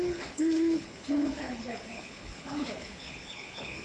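A series of short hooting calls, four in about three seconds, each held at one pitch. The third call slides down at its end. Faint, high bird chirps follow near the end.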